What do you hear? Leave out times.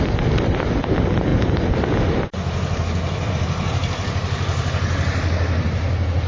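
Wind noise buffeting the microphone over a vehicle's running and road noise, driving through heavy snowfall.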